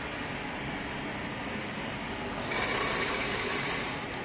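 Vibratory bowl feeder on an odd-form component insertion machine running in a burst of about a second and a half, over the steady hum of the machine. A sharp click near the end.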